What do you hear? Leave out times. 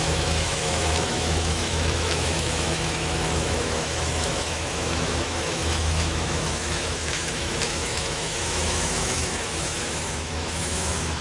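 Steady outdoor background noise: a continuous hiss over a low rumble that comes and goes.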